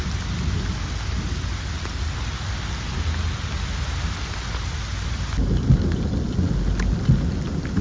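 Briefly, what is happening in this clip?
Steady rain falling on wet pavement and foliage, a constant hiss with a low rumble beneath.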